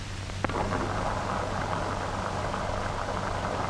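Hiss and crackle of an old optical film soundtrack over a steady low mains hum, with one click about two-thirds of a second in.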